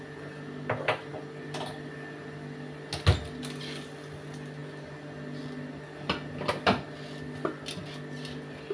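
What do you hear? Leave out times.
A steady mechanical hum with a few scattered clicks and knocks of kitchen handling.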